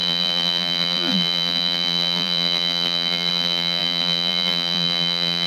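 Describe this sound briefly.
Cicadas droning steadily, a high, unbroken whine in two close pitches, over an even hiss.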